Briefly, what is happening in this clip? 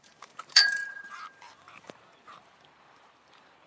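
Handling sounds of a freshly landed fish and fishing tackle at a metal pier railing: scattered light clicks and knocks.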